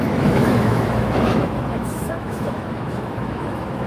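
Street ambience on a city sidewalk: a steady wash of traffic noise with indistinct voices in the background.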